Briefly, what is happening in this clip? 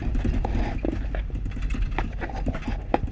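Inside a moving van.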